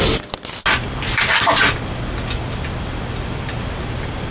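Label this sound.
metal parts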